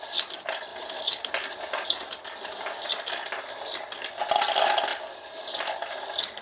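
Loose bullets clinking and clattering against each other and the plastic hopper of a 3D-printed bullet feeder as its rotating plate turns and sorts them; a continuous run of small irregular clicks.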